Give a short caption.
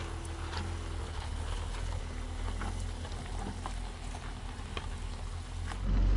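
Porsche 911 Dakar's 3.0-litre twin-turbo flat-six running as the car crawls over a rocky gravel track: a steady low rumble with scattered sharp clicks of stones under the tyres.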